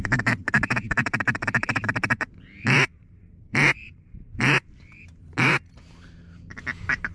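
Duck call blown in mallard style to a duck passing overhead. A rapid chattering feeding chuckle comes first, then four loud quacks evenly spaced about a second apart, then another fast chuckle near the end.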